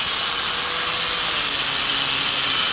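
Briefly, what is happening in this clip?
Handheld electric marble and tile cutter with a stone-cutting blade running under load as it cuts a long straight line through a stone slab, water fed onto the blade. A steady, loud, high-pitched whine with no breaks.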